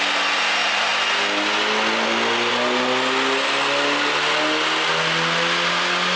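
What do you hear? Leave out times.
2011 VW Golf 6 GTI's turbocharged 2.0-litre four-cylinder, in stock tune, making a full-throttle pull on a chassis dyno.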